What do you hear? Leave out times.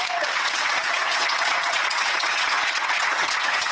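Large audience applauding steadily, a dense sound of many hands clapping.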